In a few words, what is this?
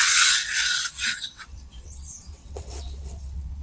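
concrete trowel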